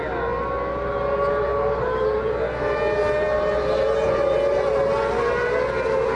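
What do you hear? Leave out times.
Several race motorcycles at high revs, their engine notes overlapping and wavering up and down in pitch as they go through a corner.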